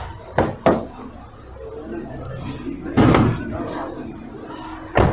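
Clunks and clicks from a Dongfeng SX5's driver's door and latches as the door is opened and the bonnet release is reached for: two light clicks near the start, a heavy thud about three seconds in, and a sharp clunk near the end.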